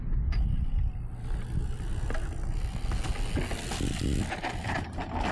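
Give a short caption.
Specialized Turbo Levo electric mountain bike rolling down a dirt trail.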